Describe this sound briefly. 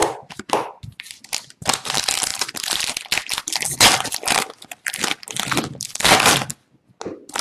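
Trading cards flicking and sliding against each other.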